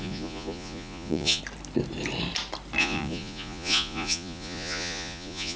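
Close eating sounds of amala with slimy ogbono soup and meat eaten by hand: wet chewing, biting and lip smacks, an irregular string of sharp smacks and clicks.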